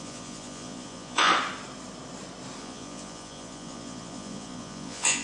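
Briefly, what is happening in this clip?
Kitchenware knocking against a metal mesh sieve and bowl while flour is sifted.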